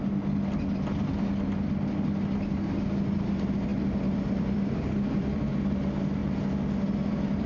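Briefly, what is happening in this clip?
Bus heard from inside the passenger saloon while under way: a steady, loud cooling-fan drone holding one pitch throughout, over engine and road noise.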